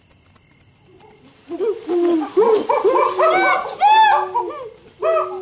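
Chimpanzee pant-hoot: a run of hoots starting about one and a half seconds in, climbing in pitch and loudness to loud climax calls past the middle, then dropping back to lower hoots near the end.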